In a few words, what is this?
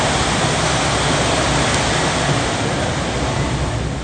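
room ambience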